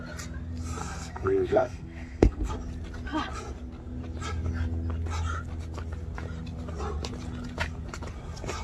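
People breathing hard during a jumping workout, with a few sharp taps of sneakers landing on concrete and a brief spoken word about one and a half seconds in.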